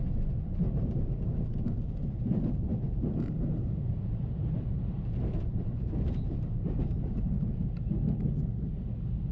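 Train running, a steady low rumble with scattered light clicks, which cuts off suddenly at the end.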